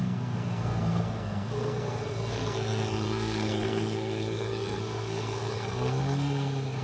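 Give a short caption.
Lamborghini Aventador SV's 6.5-litre V12 idling loudly, with a few short revs that rise and fall back to idle.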